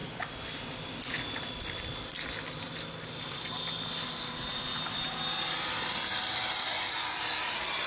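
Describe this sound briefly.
Radio-controlled model aircraft flying, its high motor whine gliding up and down in pitch as it passes back and forth.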